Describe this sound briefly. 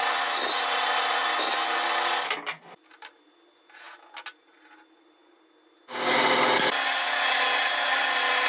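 Homemade bench machine, a saw motor shaft driving a drill chuck with a 12 mm bit, running steadily while wood is pressed onto the bit to cut mortises.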